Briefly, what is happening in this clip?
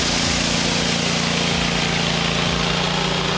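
Toro Multi-Force tool carrier's engine running steadily while its power broom spins, sweeping icy snow off pavement: a steady engine hum under a dense rushing brush noise.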